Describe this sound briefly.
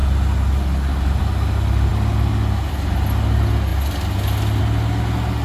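Heavy diesel earthmoving machinery running, its engine revs rising and falling as it works.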